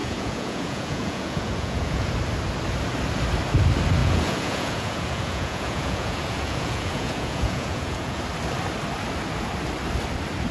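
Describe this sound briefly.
Ocean surf breaking over rocks and washing across the shallows, a steady roar of rushing water. Wind rumbles on the microphone.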